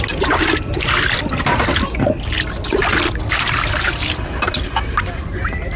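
Water trickling and splashing as it is poured from a metal scoop over a wooden chopping board being rubbed clean by hand, with a few sharp knocks and clicks in between.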